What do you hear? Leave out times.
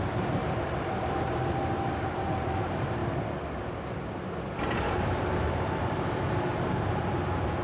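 Engine of a cross-river ferry boat running steadily under way, a constant hum over a wide rushing noise. It dips briefly.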